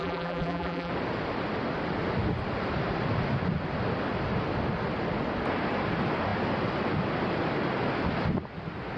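Wind buffeting the microphone: a steady, loud rushing with uneven low gusts, easing briefly near the end.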